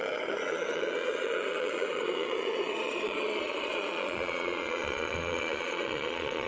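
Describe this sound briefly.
Radio-controlled model construction machine running steadily.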